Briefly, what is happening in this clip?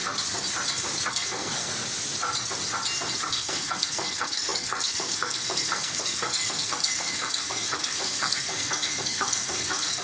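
Pneumatic wire-mesh welding machine for chicken cages running in automatic production: a steady hiss of compressed air over a rapid, regular clacking as it cycles.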